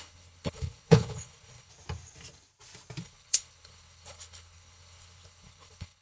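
Glassware knocked and set down on a stainless steel counter: a shot glass put down right at the start, then a glass bottle lifted away, giving several sharp clinks and knocks in the first four seconds with light handling noise between. A low steady hum runs underneath.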